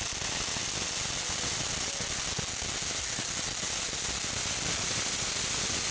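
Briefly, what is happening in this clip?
Ground fountain firework (a silver-rain 'vulcão' with smoke effect) spraying sparks with a dense, continuous crackling hiss.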